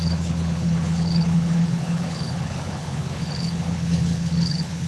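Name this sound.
combine harvester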